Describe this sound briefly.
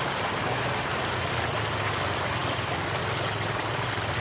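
Shallow stream water running steadily over rocks as it spills out of a concrete culvert.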